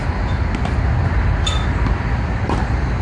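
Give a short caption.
Tennis rally.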